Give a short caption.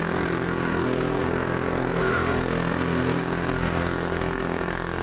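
Westbury 30cc two-stroke model aircraft engine running.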